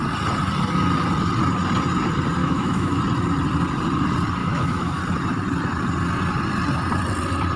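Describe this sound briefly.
Hydraulic crawler excavator's diesel engine running under load while digging.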